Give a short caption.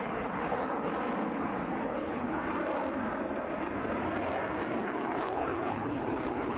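Loud jet noise from an F/A-18F Super Hornet's twin General Electric F414 engines.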